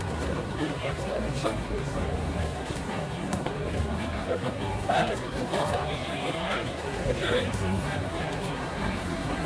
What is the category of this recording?
Soundscapes > Urban